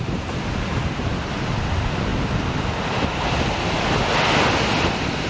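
Wind rumbling on the microphone over small waves washing onto a sandy beach, with one wave swelling up and hissing in about three and a half to four and a half seconds in.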